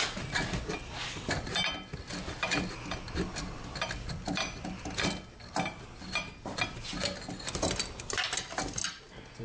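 Steel gear puller and ratchet wrench clinking and rattling in many irregular sharp metal clicks as the puller's jaws are hooked around a golf cart's driven clutch and tightened.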